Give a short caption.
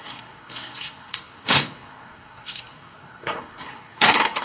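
Cooking gear and food being handled.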